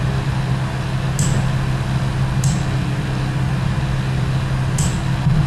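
Three faint, short computer-mouse clicks, about a second and a half, nearly two and a half and about four and a half seconds in, over a steady low electrical hum.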